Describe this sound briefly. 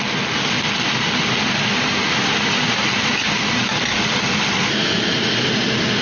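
Chicken fillet strips sizzling in hot oil in a frying pan, a steady crackling hiss.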